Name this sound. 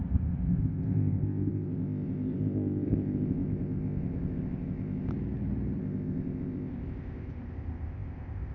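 diesel locomotive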